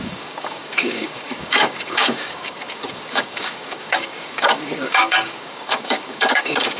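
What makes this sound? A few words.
hand tools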